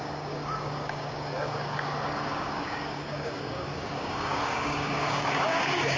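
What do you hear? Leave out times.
Beechcraft King Air C90's twin PT6A turboprops and propellers on landing: a steady low propeller drone with a rushing whine. It grows louder as the aircraft comes down onto the runway and rolls past.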